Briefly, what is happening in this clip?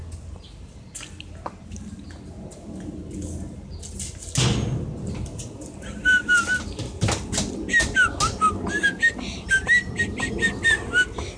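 A bird singing: runs of short, sharp whistled chirps in repeated phrases.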